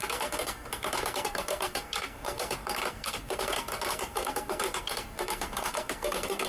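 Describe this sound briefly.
IBM 5251 beam spring keyboard being touch-typed fast.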